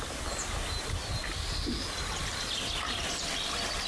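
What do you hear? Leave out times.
Small songbirds singing from the flooded woodland, a mix of short high chirps and quick trills from several birds, over a steady low rumble.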